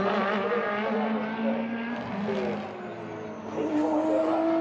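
Racing cars on track, several engines sounding at once with their pitch shifting through gear changes. The sound drops back about three seconds in, then one engine note climbs again as a car accelerates.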